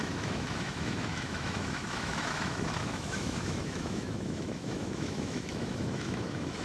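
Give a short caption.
Wind rushing over the microphone of a camera carried by a moving skier, with the hiss of skis sliding on packed snow.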